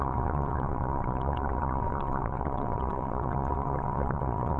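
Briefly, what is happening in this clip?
Underwater ambience of a swimming pool picked up by a submerged camera: a steady low rumble with a constant high hum, and scattered small ticks and clicks.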